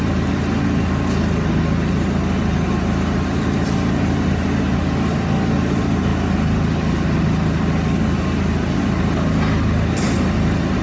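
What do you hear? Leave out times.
Propane-fuelled engine of a 2013 Cat 2C5000 forklift running steadily at idle.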